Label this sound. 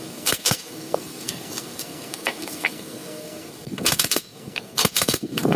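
nail gun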